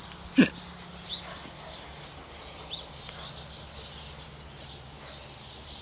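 A single short bark from a dog about half a second in, the loudest sound by far, falling in pitch. Faint short bird chirps come now and then behind it.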